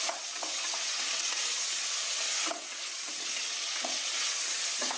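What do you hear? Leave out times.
Chopped tomatoes and onions sizzling in hot oil in an aluminium pressure cooker while being stirred with a wooden spatula, which scrapes and knocks against the pot at irregular moments.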